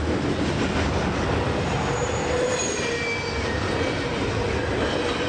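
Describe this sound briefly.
Double-stack intermodal well cars rolling steadily past: steel wheels on rail with several thin squealing tones at different pitches and a clickety-clack over the rail joints.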